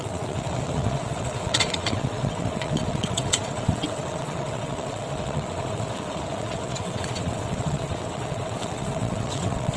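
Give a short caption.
Small single-cylinder diesel engine driving a water pump, running steadily at an even speed.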